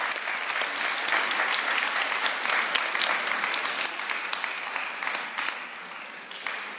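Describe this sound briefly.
An audience applauding.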